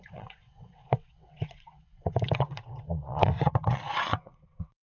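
Lake water sloshing and splashing around a camera held half under the surface, with scattered knocks and rubs on its housing, as a big perch is let go and swims off. The splashing is busiest and loudest from about two to four seconds in, then the sound cuts off suddenly.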